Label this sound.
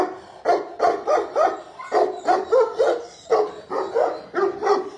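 dog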